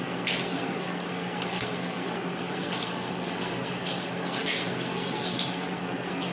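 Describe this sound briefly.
Thick cake batter pouring and being scraped out of a plastic blender jug with a spatula into a cake pan: small wet ticks and short scrapes. A steady low hum runs underneath.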